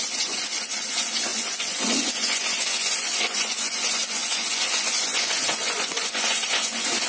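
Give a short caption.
Chopped onions sizzling and crackling steadily in hot oil in a non-stick kadai.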